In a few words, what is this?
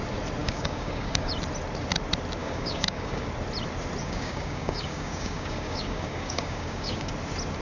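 bird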